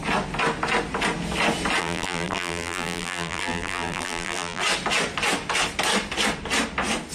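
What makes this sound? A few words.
rubbing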